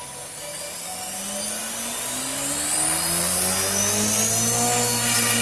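Align T-Rex 450 DFC radio-controlled helicopter spooling up: the electric motor and rotor whine rises steadily in pitch for about four seconds, then holds steady at flying speed as the helicopter lifts off near the end.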